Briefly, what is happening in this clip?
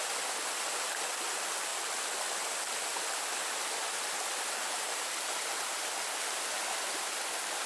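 Shallow, boulder-strewn stream rushing over and between rocks in small white-water cascades: a steady, even rush of water.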